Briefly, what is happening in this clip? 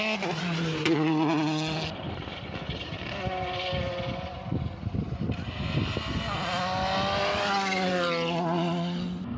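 Rally car engine running hard along the stage, its pitch climbing through the revs and dropping back again several times as it changes gear and slows for corners, with short sharp pops along the way.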